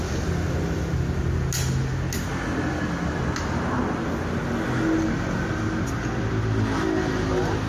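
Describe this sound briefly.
A rifle being handled, giving a handful of sharp clicks.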